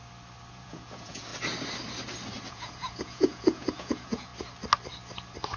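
Pug making a run of short, quick sounds, about four or five a second, starting a few seconds in.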